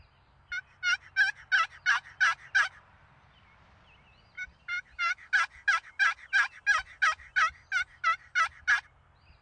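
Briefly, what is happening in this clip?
Series of turkey yelps.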